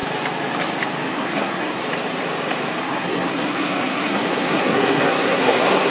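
Steady background noise, an even engine-like rumble with no clear pitch, swelling a little in the last couple of seconds; a few faint ticks in the first second or two.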